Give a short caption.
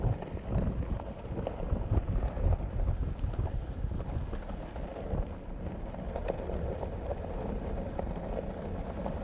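Onewheel's tyre rolling over desert gravel trail: a continuous crunching, crackling rush with a low rumble underneath.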